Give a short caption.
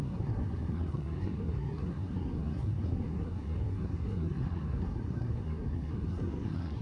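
Cabin noise aboard an Airbus A321 in flight on approach: a steady low rumble of engines and airflow, with a faint steady hum over it.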